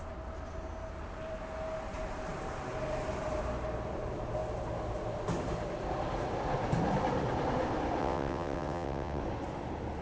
Next to tramline, Zoetermeer
Tram approaching, on soundwalk